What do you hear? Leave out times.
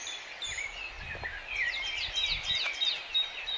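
A busy chorus of many small birds chirping and trilling together.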